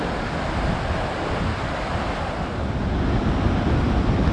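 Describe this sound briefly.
Steady rushing wind buffeting the microphone, heaviest at the low end.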